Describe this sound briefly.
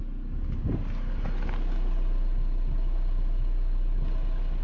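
Audi A6 C6's 2.0 TDI four-cylinder diesel engine idling steadily.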